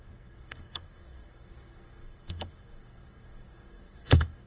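Computer mouse clicks, a few short separate ones: a single click about a second in, a quick double click past halfway, and a louder click near the end.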